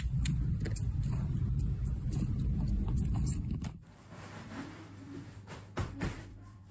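Domestic cat purring, a loud steady low rumble, with sharp wet clicks as it sucks on its own paw. The purr cuts off abruptly about four seconds in, leaving much quieter soft rustling and a few clicks.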